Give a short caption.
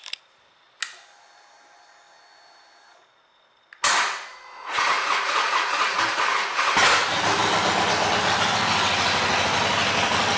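Harley-Davidson Forty-Eight's 1200 cc air-cooled V-twin, fitted with Vance & Hines pipes, being started. A few sharp clicks and a short hum come first.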